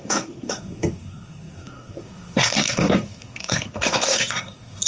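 Clicks and clattering from a hot glue gun being handled: a few light clicks at first, then louder rattling clusters from about halfway in and again near the end.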